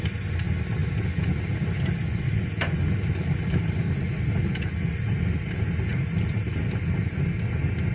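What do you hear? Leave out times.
Wood fire of split logs burning: scattered sharp crackles and pops over a steady low rumble.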